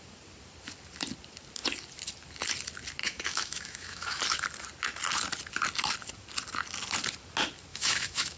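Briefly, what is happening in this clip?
Slime being pulled out of its container and stretched between the fingers.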